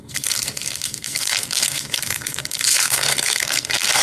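Foil wrapper of a Panini Mosaic football card pack crinkling and tearing as it is opened by hand, a dense run of crackles starting about half a second in.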